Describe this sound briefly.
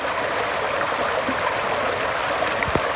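Small forest stream flowing: a steady rushing babble of water.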